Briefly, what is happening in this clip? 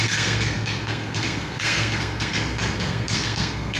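Rapid touch-typing on a computer keyboard: a continuous patter of key clicks.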